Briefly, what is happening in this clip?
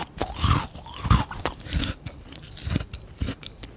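Close-miked crunching and chewing of frozen Dippin' Dots ice cream beads: irregular crisp crackles and crunches.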